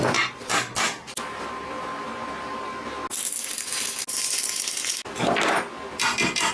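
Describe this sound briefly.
Hammer tapping on steel.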